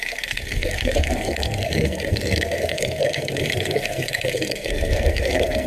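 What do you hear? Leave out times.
Scuba regulator exhaust bubbles from a diver breathing underwater.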